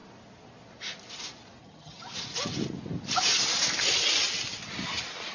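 Gravel crunching and scattering under a small dog's feet as it scrambles off across a gravel yard, building about two seconds in, loudest about halfway through, then fading.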